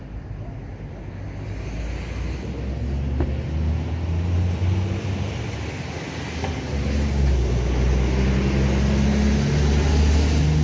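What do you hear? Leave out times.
A vehicle engine running as a steady low rumble.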